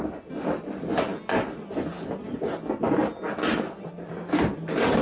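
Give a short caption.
Small inflated latex balloons being handled and pressed together into a cluster: irregular rubbing and bumping noises, a few sharper than the rest.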